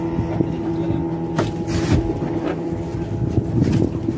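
A boat engine running steadily at an even pitch, with a couple of brief knocks or splashes near the middle.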